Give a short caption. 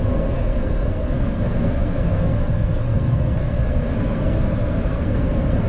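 Steady cockpit noise of a Boeing 737-800 taxiing with its engines running: a low rumble under an even hiss.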